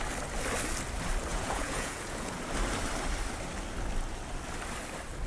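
Sea waves surging and washing over rocks, with wind buffeting the microphone as a low rumble.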